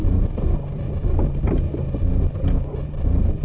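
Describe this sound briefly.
Low rumble of a car engine running.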